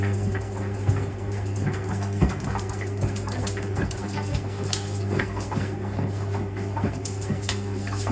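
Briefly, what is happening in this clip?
AEG Öko Lavamat Sensorlogic 6955 front-loading washing machine on slow wash tumbles: wet laundry and water slosh and patter in the turning drum over a steady mechanical hum from the machine.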